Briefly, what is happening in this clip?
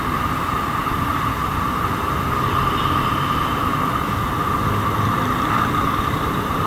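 Steady vehicle and wind noise from riding a motorcycle through city traffic, with a constant high hum.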